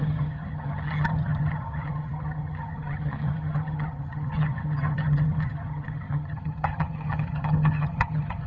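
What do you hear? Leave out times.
Wind buffeting a camera mounted high on a sailing Shadow catamaran's rig, with the rush of the hulls through the water.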